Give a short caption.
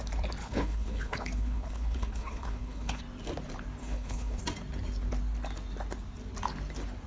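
A large dog chewing and biting chunks of vegetables from a plate, with irregular crunchy clicks.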